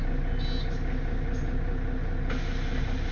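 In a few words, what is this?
bus engine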